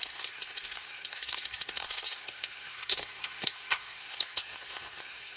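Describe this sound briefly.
Chef's knife chopping green and red bell peppers on a wooden cutting board: rapid, irregular knife strikes against the board, in quick runs with short pauses.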